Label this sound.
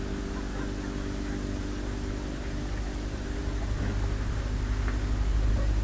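boat engine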